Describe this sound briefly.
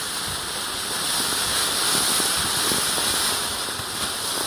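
Chico Chico ground firework fountain burning.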